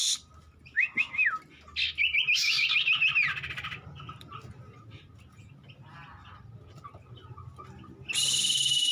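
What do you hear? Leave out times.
Caged common ioras calling.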